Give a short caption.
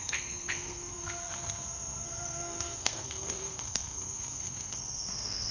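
Insects droning steadily in summer woods.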